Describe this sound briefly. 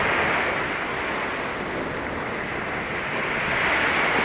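Ocean surf washing onto a sandy beach.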